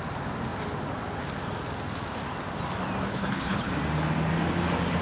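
Car driving at highway speed: a steady rush of road and wind noise with a low engine drone that grows a little louder about three seconds in.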